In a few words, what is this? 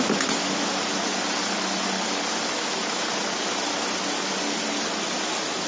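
room noise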